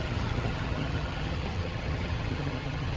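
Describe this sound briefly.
Steady low rumble of a diesel bus engine and road noise, heard from inside the bus cabin.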